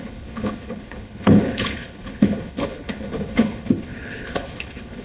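Razor blade scraping the burrs from a freshly drilled hole in a plastic watertight box: a series of light, irregular clicks and scrapes.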